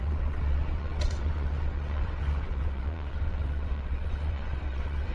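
CSX freight train cars rolling away along the track, a steady low rumble of wheels on rail, with one short click about a second in.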